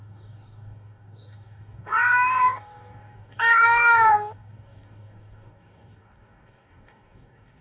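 A domestic cat giving two loud meows, each under a second long and about a second apart.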